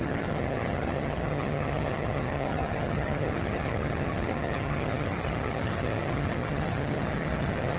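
Ocean surf breaking and washing up a sandy beach: a steady rushing noise that grows a little louder near the end.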